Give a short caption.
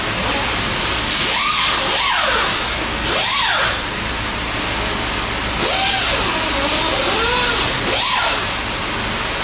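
Cordless drill run in many short bursts, its motor whine rising and falling in pitch with each trigger pull, while drilling new holes.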